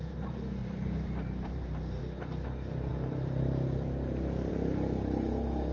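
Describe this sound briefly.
Gas welding torch flame playing on an aluminium crankcase as filler rod is melted into a large hole.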